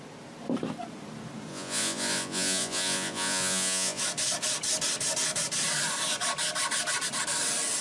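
Cloth pad rubbing wood stain onto a bare ash guitar body in quick back-and-forth strokes, about three a second, blending yellow stain into the red edge of a sunburst. A brief knock comes about a second in, before the rubbing starts.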